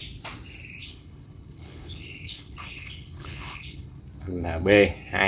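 Insects chirping steadily in the background, over a low rumble of ambient noise. A voice speaks briefly near the end.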